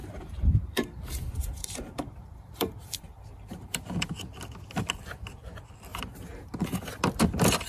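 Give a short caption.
Plastic wiring-harness connectors on a car's engine-bay fuse box being unplugged and handled: irregular clicks, ticks and light rattles of the plugs and cables.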